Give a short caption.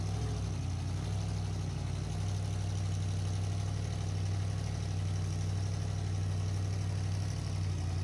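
Megalodon monster truck's engine idling loudly and steadily as the truck creeps and turns at low speed.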